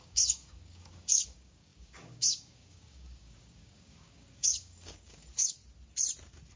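Sogok ontong birds (little spiderhunters) giving sharp, high chip calls, seven at uneven intervals, with a flutter of wings as one flies across the cage near the end.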